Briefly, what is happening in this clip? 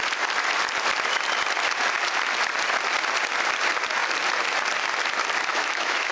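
Large audience applauding steadily.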